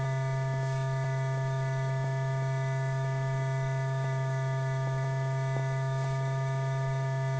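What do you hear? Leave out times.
Steady low electrical hum with fainter higher tones above it and a few faint clicks: the background noise of an old film soundtrack, with no narration or machinery sound.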